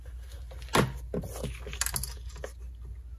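Sheet of paper being shifted and smoothed by hand on a paper trimmer, with one sharp click about half a second in, then a few soft taps and rustles.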